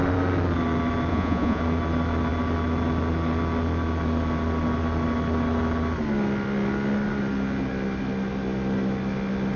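Onboard sound of an HK TL2000 RC model plane's electric motor and propeller running at steady throttle, heard through the onboard camera's microphone. It is a steady hum that drops a step in pitch about halfway through as the throttle is eased back.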